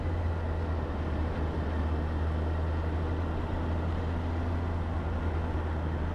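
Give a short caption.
Kawasaki ZX-10R's inline-four engine, still on its stock exhaust, heard from the rider's seat while cruising.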